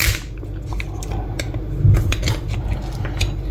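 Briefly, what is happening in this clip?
Chevrolet Cruze key fob's plastic case being pried open with a flat-blade screwdriver: scattered clicks and small cracks as the plastic clips give way.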